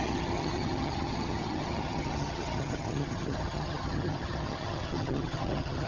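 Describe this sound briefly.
GWR Class 165 diesel multiple unit arriving at a platform.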